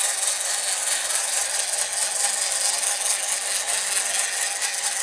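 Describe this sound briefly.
Steady whir of a small electric motor turning a rotating display stand.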